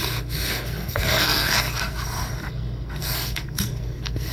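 Handling noise: fingers rubbing over a clay-bead friendship bracelet and the phone, with a few light clicks from its plastic letter beads near the end.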